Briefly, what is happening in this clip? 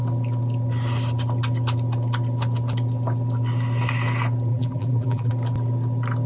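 Close-up eating sounds of mala tang noodles: chewing and slurping, with many short clicks and smacks scattered throughout. A steady low hum runs underneath.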